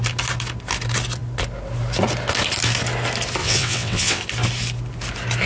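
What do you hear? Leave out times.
Paper planner pages and inserts rustling and crinkling as they are handled and leafed through, with many small scattered clicks.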